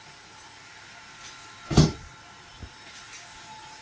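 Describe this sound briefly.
Wood-grain drawer of a kitchen organizer rack knocking against its frame as it is pushed in and pulled out.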